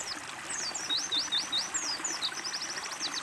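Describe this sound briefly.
Steady running water of a stream trickling and splashing.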